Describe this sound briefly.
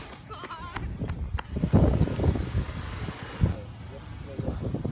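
Rumbling and knocking handling noise from a phone being carried while walking.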